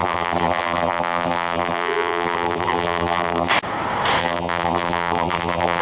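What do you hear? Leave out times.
Ice hockey rink noise: a loud steady hiss and rumble of skating and the arena.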